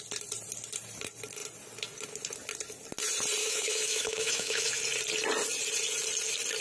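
Hot oil in an aluminium pot crackling with scattered pops, then about halfway through chopped garlic and chillies go in and it breaks into a loud, steady sizzle: the tempering (tadka) for a bottle-gourd curry.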